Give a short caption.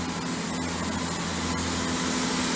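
A Class 165 Networker Turbo diesel multiple unit running into a station platform.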